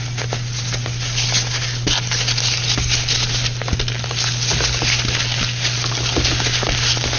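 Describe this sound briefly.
Water-soaked gym chalk being crushed and crumbled by hand.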